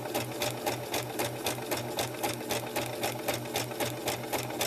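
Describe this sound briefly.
Baby Lock Xscape BL66 sewing machine running a zigzag stitch.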